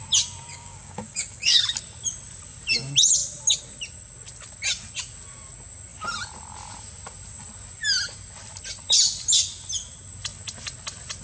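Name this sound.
animal call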